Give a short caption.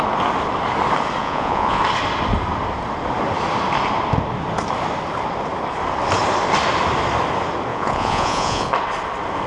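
Hockey skates scraping and carving on rink ice in a steady rushing noise, with scattered sharp clacks of sticks and puck on the ice.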